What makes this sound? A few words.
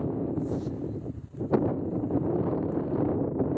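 wind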